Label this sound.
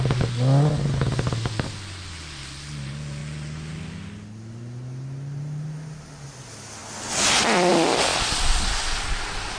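car exhaust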